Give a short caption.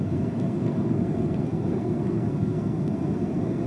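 Steady jet-airliner cabin noise: the even rumble of engines and airflow heard from inside the passenger cabin.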